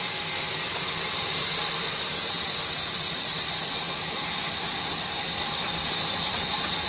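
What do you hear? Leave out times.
Sawmill band saw running steadily, its blade ripping a log lengthwise into planks: a continuous loud machine hiss with a steady hum underneath.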